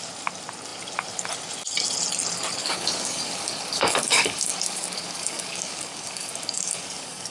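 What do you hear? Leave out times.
Wooden spatula scraping and tapping as cooked rice is pushed off a dish into a pan.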